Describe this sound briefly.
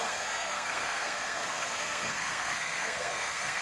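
Saddle-tank steam locomotive letting off steam: a loud, steady hiss throughout.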